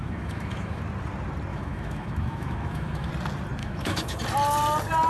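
BMX bike rolling over brick pavers, a steady rumble, with one sharp knock about three and a half seconds in as the bike meets the concrete ledge. Near the end comes a drawn-out, slightly rising pitched call.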